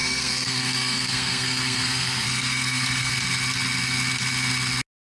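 Small LEGO electric motor running steadily, driving a rubber belt, chain and plastic gears with a steady whirring hum and a few light ticks. It cuts off suddenly near the end.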